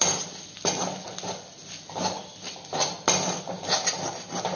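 A utensil stirring and scraping onions and spice powders around a pan in repeated strokes, about one or two a second, to keep the powders from burning on the hot pan.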